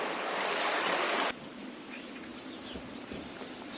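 A shallow river running over stones, a steady rush of water that cuts off abruptly about one and a half seconds in. After it comes quieter open-air background with a few bird chirps.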